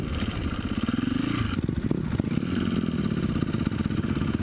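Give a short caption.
Enduro dirt bike engine running under load on a rocky climb.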